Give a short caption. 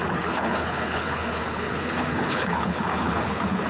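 Hyundai 220-9S crawler excavator working: its diesel engine runs steadily, with a tone that comes and goes as the hydraulics take load. Now and then a stone knocks sharply.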